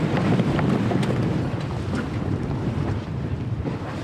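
Strong wind blowing across a sailboat's deck and rumbling on the microphone, with a few faint clicks scattered through it.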